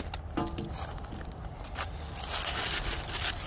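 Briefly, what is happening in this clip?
Zipper of a zip-around wallet being pulled open around its edge, in scratchy runs.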